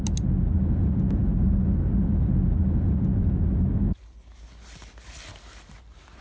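Steady low rumble of road and engine noise heard from a moving car, cutting off suddenly about four seconds in. After it comes soft, irregular rustling of cloth and a fabric bag being handled.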